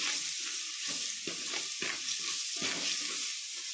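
Hot oil sizzling as red chutney and garlic fry in a metal pot, stirred with a steel ladle that knocks and scrapes against the pot at irregular moments.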